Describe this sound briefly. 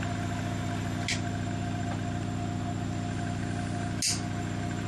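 Butane jet lighter burning with a steady hum, held lit as a flame to light the burner of a small model steam engine. A few sharp clicks break in several times.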